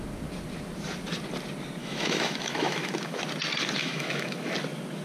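Packaging rustling and crackling as parts are taken out of their boxes, with scattered clicks and one sharp click about three and a half seconds in.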